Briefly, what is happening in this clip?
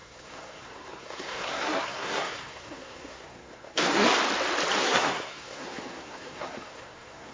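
Shallow sea water washing and lapping over sand, swelling and fading unevenly.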